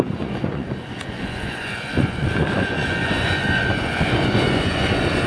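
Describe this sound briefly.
Rotor and electric Kontronik drive of a large Vario Schweizer 300C model helicopter with a 2.2 m rotor, flying close: a dense whirring rotor sound with a steady high motor-and-gear whine.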